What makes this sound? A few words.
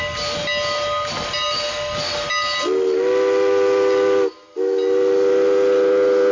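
steam whistle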